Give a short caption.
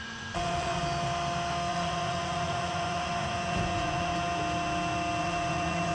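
A few clicks.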